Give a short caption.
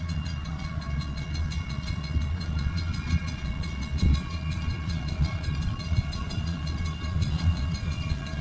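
Railroad crossing signal's FS mechanical bells ringing steadily: a fast, even hammering of gong strikes over a low, steady rumble.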